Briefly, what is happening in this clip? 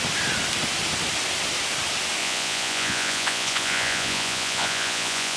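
Outdoor background: a steady, even hiss.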